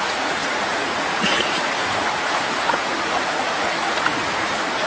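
Steady hiss of running water from a small woodland stream.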